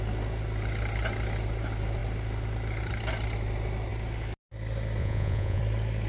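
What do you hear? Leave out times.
Massey Ferguson tractor's diesel engine running steadily with a low, even hum.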